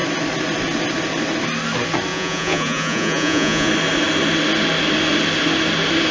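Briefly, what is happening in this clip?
XYZprinting da Vinci Mini Maker 3D printer printing.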